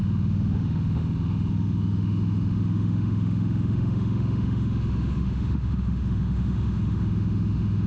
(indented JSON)
{
  "title": "The Circuit Office, Oliver's Mount, Olivers Mount, Scarborough, UK - a lap of oliver's mount ...",
  "date": "2022-08-12 14:30:00",
  "description": "a lap of olivers mount ... on a yamaha xvs 950 evening star ... go pro mounted on helmet ... re-recorded from mp4 track ...",
  "latitude": "54.26",
  "longitude": "-0.41",
  "altitude": "95",
  "timezone": "Europe/London"
}